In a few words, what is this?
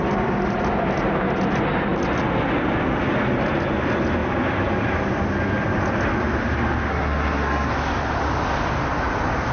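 jet engine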